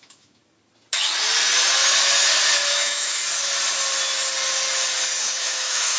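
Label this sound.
angle grinder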